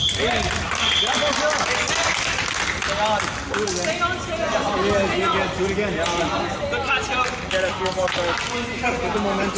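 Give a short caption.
Dodgeballs thudding on the gym floor and against players, with players shouting and calling out across the court.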